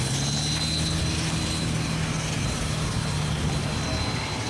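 NZR Ja class steam locomotive JA 1240 moving slowly away, giving a steady low drone with an even hiss and a faint high whine.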